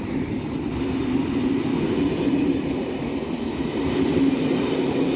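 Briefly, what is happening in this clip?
An NMBS class 27 electric locomotive and its passenger carriages rolling past, the wheels and bogies giving a continuous rumble over the rails.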